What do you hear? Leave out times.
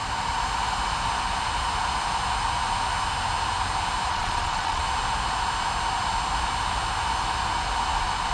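Kobalt 24-volt cordless heat gun running steadily, its fan blowing with a constant whine. It is heating a solder-seal heat-shrink connector until the solder melts.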